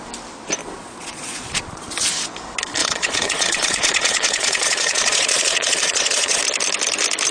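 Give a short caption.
Antique hand-crank Singer 12K fiddle-base sewing machine stitching through fabric: a few slow clicks as it is turned.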